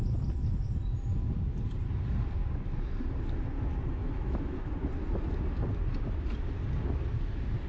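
Steady low rumble of wind buffeting the action camera's microphone, mixed with bicycle tyres rolling over brick paving, during an e-bike ride. A bird twitters briefly for about the first second.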